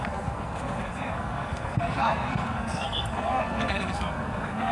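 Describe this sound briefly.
Footballers shouting and calling to each other across an outdoor pitch, with sharp thuds of the football being kicked.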